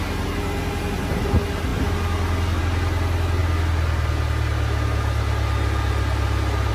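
Turbocharged Subaru STI flat-four engine idling steadily on the dyno, with one short knock just under one and a half seconds in, after which it runs a little louder.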